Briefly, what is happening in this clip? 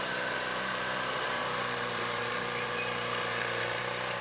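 Engine of a small John Deere crawler dozer running steadily as the machine blades and levels dirt, its pitch dipping and recovering a couple of times under load.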